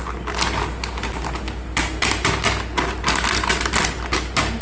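Plastic flour packet crinkling and crackling as it is squeezed and shaken to empty maida flour into a glass bowl, the crackles turning into a rapid irregular run of sharp clicks about two seconds in.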